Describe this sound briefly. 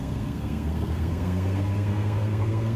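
Cessna 172 Skyhawk's four-cylinder piston engine and propeller, heard from inside the cabin.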